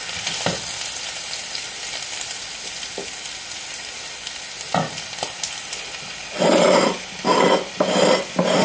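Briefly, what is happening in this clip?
Hot pan of stir-fried cabbage sizzling steadily while a utensil knocks against pan and plate now and then as the food is served.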